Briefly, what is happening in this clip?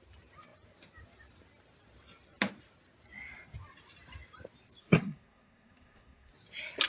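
Scattered knocks and clatter of cooking pots and a lid being handled.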